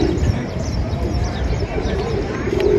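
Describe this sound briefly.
Pigeons cooing in several low, wavering phrases, with short high chirps of small birds over them.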